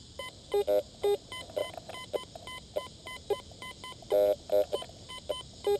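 Fisher F75 metal detector giving a quick, irregular string of short beeps as its coil sweeps the ground, over a steady high insect hiss.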